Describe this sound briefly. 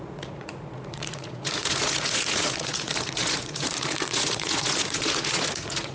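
Clear plastic packaging, a thin plastic bag and a blister pack, crinkling and crackling as hands handle it and pull the pack out.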